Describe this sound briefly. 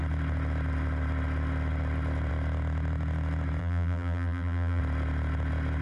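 A quarter midget race car's single-cylinder engine running flat out at a nearly steady pitch, heard loud and close from on board the car.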